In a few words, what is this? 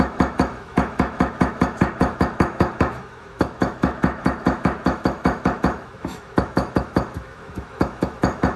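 knife chopping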